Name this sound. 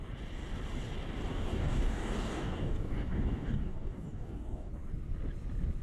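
wind noise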